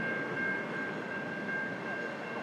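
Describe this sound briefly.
Broad-gauge steam train hauled by three steam locomotives climbing a grade: the locomotives' exhaust and the carriages' wheels on the rail joints go by loud and steady.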